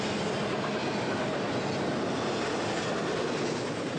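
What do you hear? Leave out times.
Double-stack intermodal train passing at close range: the well cars' wheels rolling steadily over the rails, a loud, continuous rumble and clatter.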